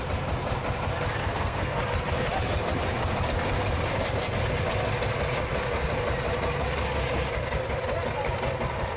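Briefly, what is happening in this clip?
Two-wheel power tiller's single-cylinder diesel engine running steadily with a rapid, even chugging beat as it pulls a loaded trolley.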